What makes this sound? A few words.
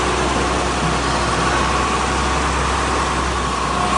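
diesel engine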